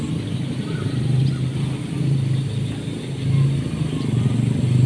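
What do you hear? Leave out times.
A small engine droning at a low pitch.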